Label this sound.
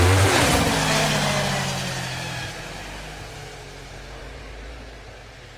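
snowmobile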